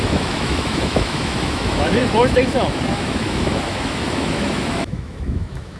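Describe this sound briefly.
Torrent of water pouring out of a dam's open spillway.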